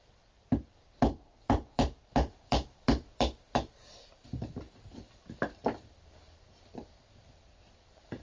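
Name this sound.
knife batoning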